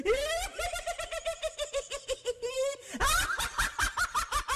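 A high-pitched voice cackling with laughter: rapid ha-ha pulses, about eight a second, with a rising whoop near the start and again about two and a half seconds in.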